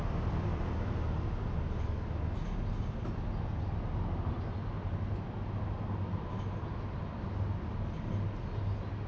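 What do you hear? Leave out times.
Steady low outdoor rumble, loud and even throughout.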